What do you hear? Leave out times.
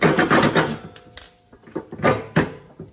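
Metal clunks and rattles from the center spindle and pulley of a Husqvarna YTH24V54's 54-inch mower deck as it is worked back and forth by hand.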